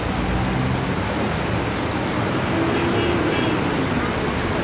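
Heavy rain pouring onto a wet street, a steady loud hiss, with the low hum of passing traffic underneath.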